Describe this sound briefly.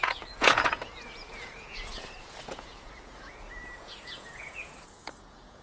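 A flying insect buzzing, its pitch wavering.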